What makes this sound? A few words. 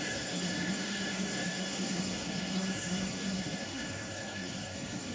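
factory machinery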